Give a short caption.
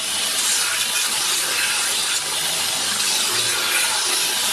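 Belt grinder running steadily, its abrasive belt sanding the edges of a wooden board to blunt them: a continuous scratchy hiss of wood on the belt over the motor's hum.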